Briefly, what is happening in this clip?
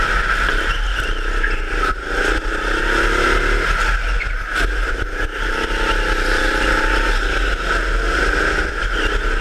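Go-kart engine heard onboard, its pitch climbing and dropping back again and again as the throttle is opened on the straights and lifted for the corners, over a steady high-pitched drone.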